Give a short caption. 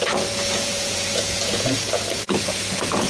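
Plastic trim clips and fixings clicking and knocking as the rear bumper and the tailgate badge unit of a BMW M140i are unclipped by hand: a handful of separate sharp clicks scattered through, over a steady hum with a steady tone.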